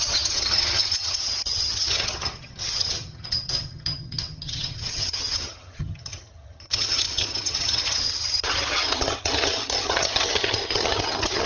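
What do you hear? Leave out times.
Plastic toy dominoes toppling in long chains: a fast, continuous clatter of small clicks.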